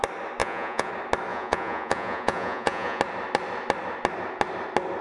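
Chisel being struck in a steady rhythm, about three blows a second, chopping out a mortise in a timber beam.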